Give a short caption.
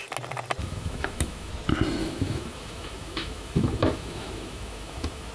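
Small clicks and rustles of hands handling a small quadcopter and its zip ties and cables on a workbench.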